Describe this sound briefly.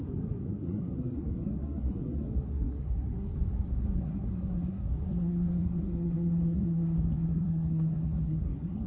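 Boeing 737 cabin noise during the landing rollout: a steady low rumble from the engines and the wheels on the runway.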